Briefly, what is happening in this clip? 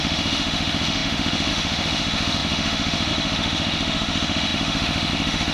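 Diesel engine running steadily under load, driving a large circular saw blade that rips lengthwise through a coconut-palm log, with a hiss from the cut over the engine's even pulse.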